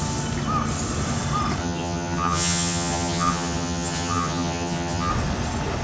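A crow cawing six times, about once a second, over the low rumble of a Sanyo 5000 series electric train creeping out of the depot over the points. A short hiss comes about two and a half seconds in.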